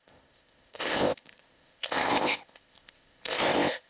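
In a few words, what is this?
chewing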